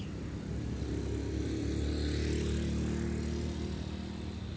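A motor vehicle's engine passing, growing louder to a peak about halfway through and then fading.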